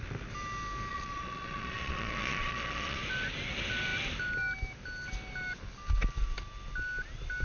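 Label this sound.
variometer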